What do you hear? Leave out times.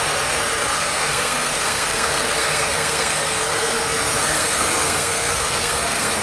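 Log-carriage sawmill running continuously: a steady whir of saw blades and drive motors as a log is fed through the saws.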